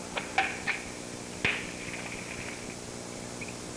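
Four sharp knocks in the first two seconds, the last and loudest about one and a half seconds in, followed by a brief ring, over a faint steady hum.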